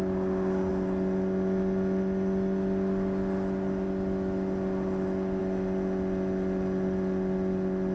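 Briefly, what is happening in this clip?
Kawasaki Z900 inline-four engine through an Akrapovic carbon full-system exhaust at steady highway cruise, holding one constant pitch.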